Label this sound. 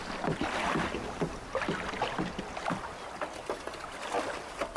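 stones and water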